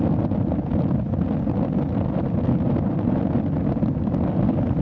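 Wind buffeting the microphone, a steady low rumble, with the wash of surf on the beach beneath it.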